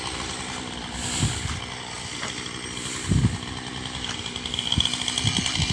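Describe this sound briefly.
Chainsaw cutting into a tree trunk.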